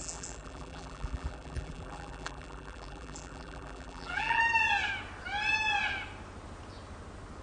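Indian peafowl (peacock) calling twice, two loud cat-like wailing calls a little over half a second each, rising then falling in pitch, about a second apart.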